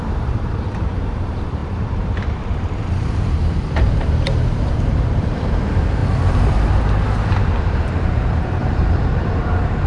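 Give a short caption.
City road traffic, with cars driving through the intersection and along the street. A low rumble of wind on the microphone of the moving bicycle runs under it.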